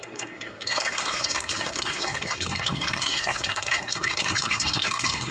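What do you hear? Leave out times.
Engine oil draining from the sump of a 1953 Dodge M43 military ambulance in a thin stream into a drain pan.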